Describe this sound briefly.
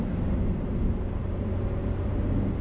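Car interior driving noise: a low, steady engine and road rumble, with the engine tone shifting in pitch now and then as the car travels at road speed.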